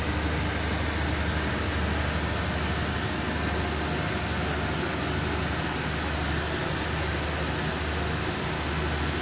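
Steady low rumble and hiss inside a State Railway of Thailand sleeper carriage, with no clear changes or knocks.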